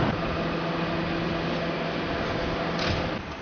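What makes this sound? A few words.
vehicle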